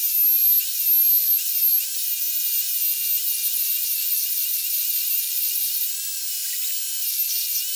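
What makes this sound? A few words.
belt sander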